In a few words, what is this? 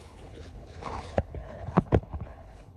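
knocks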